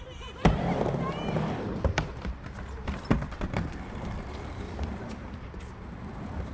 half pipe im park
ein skater in der half pipe, im friedrichshain-park
11.01.2008 16:00
Berlin, Germany